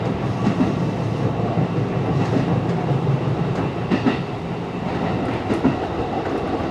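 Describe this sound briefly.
Seibu 101-series electric train running, heard from the driver's cab: a steady rumble of motors and wheels on the rails, with occasional sharp clacks from the wheels over the track.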